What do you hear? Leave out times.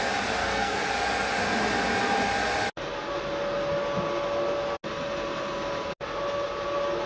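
Panasonic low-noise hair dryer running: a steady rush of air with a thin whine on top, broken by a few brief dropouts.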